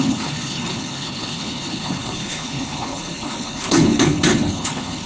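Metal clatter: a ladle knocking about five times against an aluminium cooking pot and its lid, in a quick cluster starting about three and a half seconds in, over a faint steady background.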